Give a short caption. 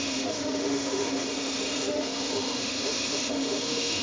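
Bandsaw running steadily and cutting a letter shape out of a wooden block: a constant motor hum under the hiss of the blade through the wood.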